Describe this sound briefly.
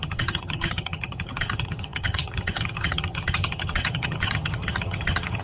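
Keychron Q2 mechanical keyboard with Gateron Oil King linear switches, an aluminium plate, foam dampening and ASA-profile keycaps, typed on quickly: a few separate key presses.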